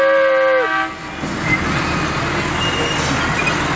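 The miniature train's whistle blows one steady chord of several tones for under two seconds, with a person's voice joining in with a 'woo'. Then the rumble and clatter of the train running on its track.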